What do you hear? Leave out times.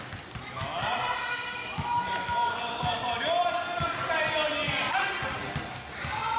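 Many footballs being dribbled and kicked on a wooden gym floor, a scatter of irregular soft thuds and knocks, with children's voices calling out over them, all echoing in a large hall.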